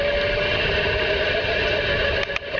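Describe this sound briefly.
Electric go-kart motor whining under way.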